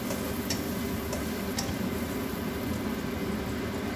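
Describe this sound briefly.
Food sizzling in oil in a non-stick frying pan, steady throughout, while a slotted plastic spatula stirs it, with many small clicks and taps of the spatula against the pan and a plate.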